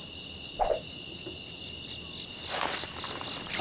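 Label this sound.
crickets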